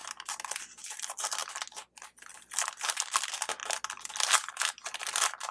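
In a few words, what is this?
plastic packaging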